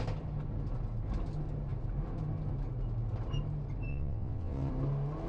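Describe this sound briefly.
Mitsubishi Lancer Evo V's turbocharged four-cylinder engine heard inside the cockpit at full rally pace. It repeatedly revs up and drops back at each gear change and lift, with frequent sharp cracks and knocks over the engine.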